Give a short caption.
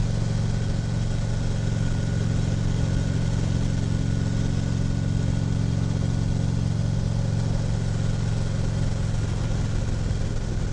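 Harley-Davidson touring motorcycle's V-twin engine running at a steady pace while riding, heard from the rider's helmet with a steady rush of wind and road noise.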